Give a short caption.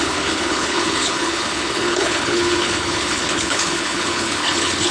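A slotted steel spoon stirs thin soup in a stainless steel pan: liquid swishing, with a few sharp clinks of the spoon against the pan.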